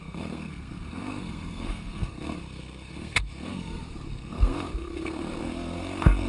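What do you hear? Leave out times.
Dirt bike engine revving up and easing off over and over while riding a rough trail, with sharp knocks and clatters from the bike over rocks and roots.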